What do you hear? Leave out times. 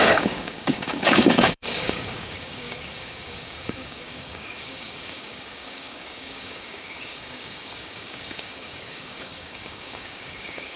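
Insects droning steadily in a high, even band.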